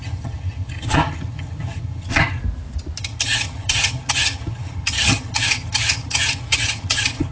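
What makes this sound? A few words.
vegetable peeler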